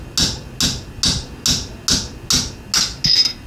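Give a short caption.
Hammer tapping a Harley-Davidson Sportster clutch throwout bearing out of its adjustment screw, without a bearing press.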